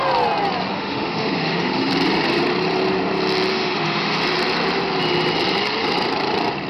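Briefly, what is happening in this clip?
Many demolition derby cars' engines running and revving at once, their pitches rising and falling over one another as the cars push and ram in the dirt.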